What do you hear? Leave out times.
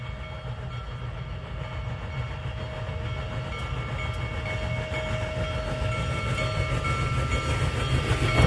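Union Pacific Big Boy steam locomotive's chime whistle.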